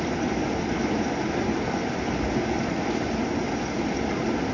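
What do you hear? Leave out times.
Steady rushing noise of heavy thunderstorm rain, low and even.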